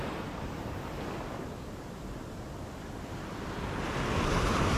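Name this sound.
ocean surf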